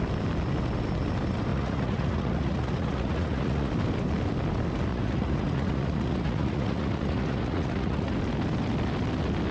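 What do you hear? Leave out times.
Electric land-speed streamliner motorcycle at full acceleration: the electric motor's whine rises steadily in pitch over a heavy, constant wind roar.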